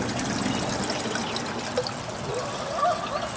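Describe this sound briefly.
Water trickling and splashing steadily in an aquaponics grow bed system, over a low steady hum.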